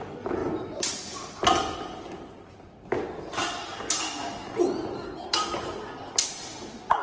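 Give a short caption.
Steel swords clashing against each other and against small round bucklers in a sword-and-buckler bout.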